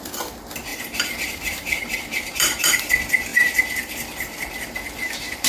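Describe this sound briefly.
A metal cooking utensil clinking and knocking against a pot or wok while stirring.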